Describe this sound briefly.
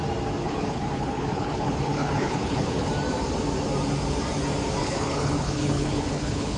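E4 series Max double-decker Shinkansen train running, a loud steady rumble with several humming tones held throughout.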